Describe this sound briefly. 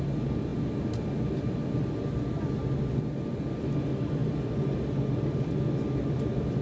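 Steady cabin noise inside an Embraer 190 airliner taxiing on the ground: its twin General Electric CF34 turbofans running at low taxi power, giving an even low hum and rush with no change in pitch.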